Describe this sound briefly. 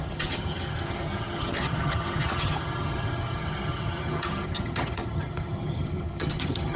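HP Color LaserJet Pro MFP M277fw running its power-up cycle.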